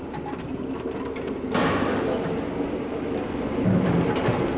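Vibratory feeder pans of a linear weigher running, steel bolts rattling and clattering along the metal troughs. The rattling gets louder about two seconds in, and a few knocks come near the end.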